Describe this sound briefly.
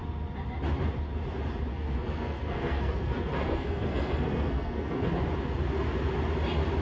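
A Yokohama Municipal Subway Blue Line 3000A-type train running out of a station into the tunnel and picking up speed. A steady low rumble of wheels on rail grows slowly louder, with a few faint clicks, heard from inside the cab.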